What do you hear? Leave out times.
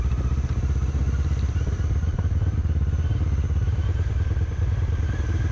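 Motorcycle engine running steadily while riding.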